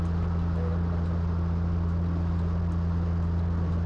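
Airliner cabin noise in flight: the engines and the rushing air make a steady, loud drone with a deep constant hum under it.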